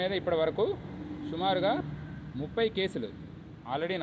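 Speech only: a man talking in short phrases with brief pauses between them.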